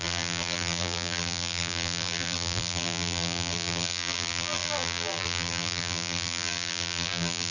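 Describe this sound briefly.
Squid pieces sizzling in hot oil in a stainless-steel wok, stirred and tossed with a metal ladle that scrapes and clinks against the pan. The hiss is steady, broken by frequent short knocks of the ladle.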